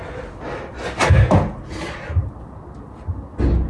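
Dull thuds of hands and feet landing on an exercise mat during three-pump burpees, several in a few seconds, with hard breaths between them.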